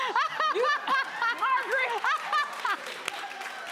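Women laughing in short repeated bursts, with a few spoken words. The laughter fades to a softer murmur in the last second or so.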